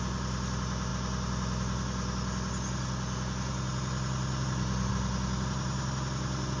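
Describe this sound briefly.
A vehicle's engine runs steadily as it drives slowly over rough ground, heard from inside the cab.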